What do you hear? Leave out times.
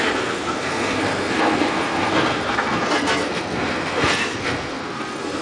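Freight train tank cars rolling slowly past, wheels clicking over the rail joints with irregular clanks and knocks from the cars as the train slows.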